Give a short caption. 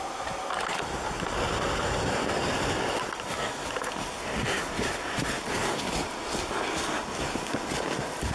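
Irregular crunching and scraping in snow with scattered sharp clicks, as Jersey cows' hooves run and step through it.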